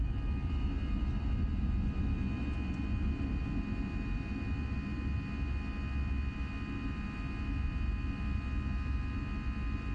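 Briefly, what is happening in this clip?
Jet airliner engines at takeoff thrust, heard inside the passenger cabin through the takeoff roll and climb-out.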